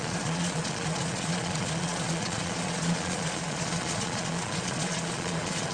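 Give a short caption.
Tomato, chili and onion sambal sizzling and bubbling steadily in a small frying pan, with a constant low hum beneath.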